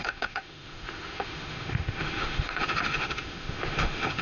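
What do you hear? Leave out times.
Mountain bike riding fast down rocky dirt singletrack: a steady rush of tyres on loose dirt, broken by repeated sharp knocks and rattles as the bike hits rocks and bumps.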